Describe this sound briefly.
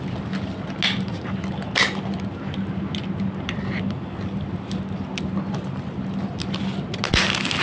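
Plastic wrapping of an air-layered branch's rooting ball crinkling as it is handled, with a few sharp snaps.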